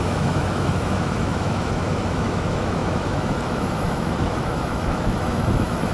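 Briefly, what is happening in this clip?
Steady rumble of a moving vehicle, road and engine noise with a low hum.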